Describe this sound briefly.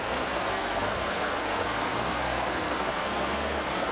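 Fast river rushing over rapids: a loud, steady, unbroken rush of water.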